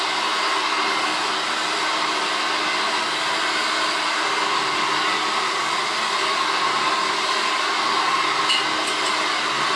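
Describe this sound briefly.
Handheld hair dryer running steadily and loudly on its highest fan speed with medium heat, its tone shifting slightly a couple of times as it is moved around the head.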